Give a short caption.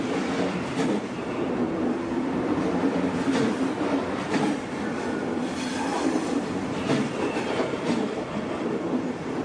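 Deutsche Bahn Intercity passenger coaches rolling slowly along the platform as the train arrives, with a steady rumble of wheels on rail and some clicking over the rail joints.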